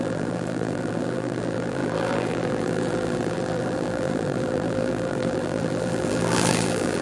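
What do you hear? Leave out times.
Car engine and road noise heard from inside the cabin while driving slowly, a steady hum.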